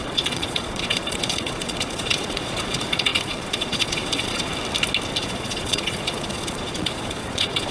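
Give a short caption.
Underwater ambience picked up by a submerged camera: a faint hiss with irregular sharp clicks and crackles scattered throughout, a few louder ones standing out.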